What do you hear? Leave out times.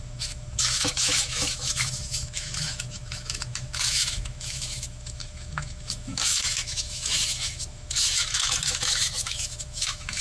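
Folded paper origami units rustling and crinkling as they are handled and slotted together, in irregular short bursts.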